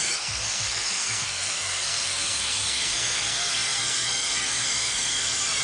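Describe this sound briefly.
Handheld angle grinder with an abrasive disc grinding into a metal bicycle frame tube, a loud continuous high whine and rasp whose pitch wavers as the disc bites and eases off.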